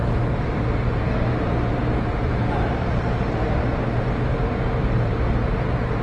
Su'ao Station, Taiwan - in the station hall
Sitting in the station hall, Ceilinged space station, When passengers rarely, Zoom H4n+ Soundman OKM II
Yilan County, Taiwan, 7 November